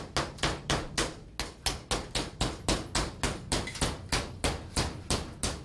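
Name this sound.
hammer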